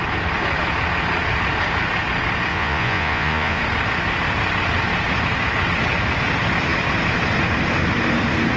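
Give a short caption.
Class 37/9 diesel locomotive with a Mirrlees engine running past at the head of a steel-coil freight train.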